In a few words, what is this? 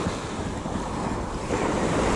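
sea waves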